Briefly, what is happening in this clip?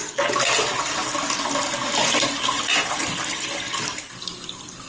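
Water pouring from an earthenware clay jug into a metal samovar, splashing steadily into the metal chamber.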